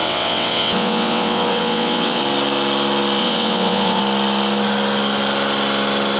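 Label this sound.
pump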